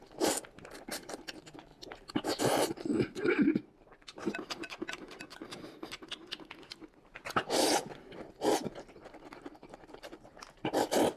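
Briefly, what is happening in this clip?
Close-up eating sounds: noodles slurped from broth in short, irregular bursts, with chewing and the crinkle and tearing of small plastic snack packets being opened.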